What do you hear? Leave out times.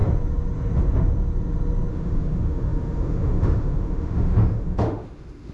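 Tourist mine train running along its narrow track, heard from inside the wooden carriage: a steady low rumble with scattered knocks and rattles.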